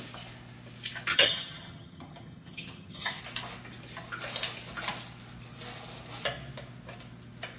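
Sparse light metallic clinks and taps as a gearbox bellhousing is worked onto the back of a Jaguar E-Type engine and pliers are handled against the bellhousing; one clink, about one and a half seconds in, is louder than the rest. A low steady hum lies underneath.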